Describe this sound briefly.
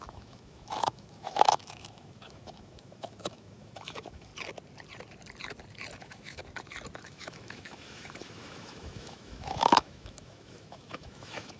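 An English Setter chewing a raw carrot: quiet, continual chewing broken by several sharp, louder crunches as it bites off pieces.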